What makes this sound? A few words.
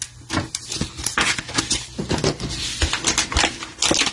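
plastic wrapper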